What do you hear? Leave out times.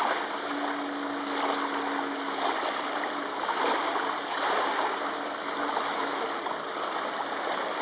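Steady rushing of river water and wind, with short surges, and the faint drone of an ultralight floatplane's engine as it comes in over the river to land on its floats.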